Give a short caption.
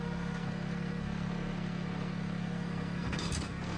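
Compact diesel tractor engine idling steadily.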